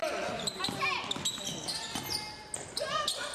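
Live sound of a basketball game in a gym: sneakers squeaking on the hardwood in short, sharp chirps, the ball thudding as it is dribbled, and players and coaches calling out.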